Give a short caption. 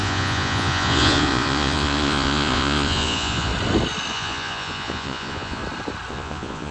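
Combine harvester's six-cylinder diesel engine running loud and steady with a deep hum.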